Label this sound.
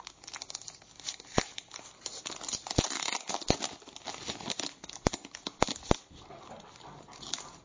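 plastic packaging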